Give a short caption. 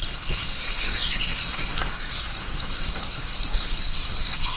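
Countryside ambience: birds calling over a steady, rapidly pulsing high-pitched insect chorus, with a low rumble underneath.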